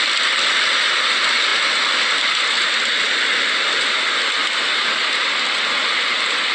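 Strong storm wind in a phone recording, a steady loud whoo of rushing noise with no letup.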